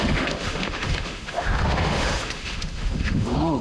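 Wind rumbling on the microphone with handling knocks and rustles as shells are dropped into a woven sack, and a short voice near the end.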